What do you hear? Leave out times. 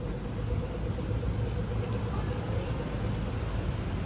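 Heavy rain pouring onto paved street and pavement: a steady, even hiss of downpour on wet stone.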